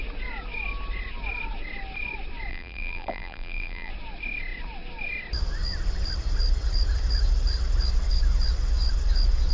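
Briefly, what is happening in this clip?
Wetland chorus of calling frogs and insects.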